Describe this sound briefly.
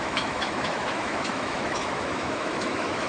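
Small rocky creek rushing over stones in a riffle, a steady even rush of water, with a few light clicks scattered through it.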